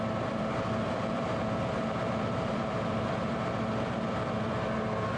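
EMD diesel-electric locomotive engine idling, a steady low run with a regular throb.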